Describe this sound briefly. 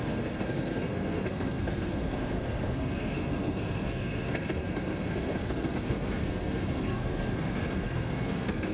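Loaded freight gondola cars rolling past close by: steady wheel-on-rail rumble with clickety-clack over the rail joints and a faint thin squeal from the wheels.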